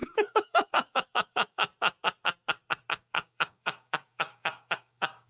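A man laughing hard in a long run of quick, even 'ha' bursts, about four or five a second, loudest early on and tapering off toward the end.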